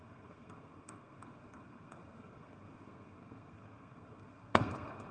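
Table tennis: a celluloid ball ticks lightly a few times, then a loud sharp racket hit rings out in the hall and a rally begins, with shoes squeaking on the court floor near the end.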